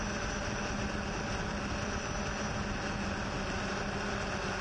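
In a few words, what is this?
drone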